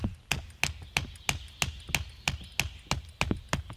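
Wooden stake being driven into the forest floor with the back of a hatchet: about a dozen sharp, evenly paced wooden knocks, roughly three a second.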